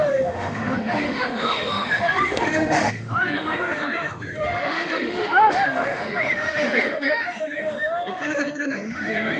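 Crowd of spectators chattering, many voices talking over one another in an indistinct babble.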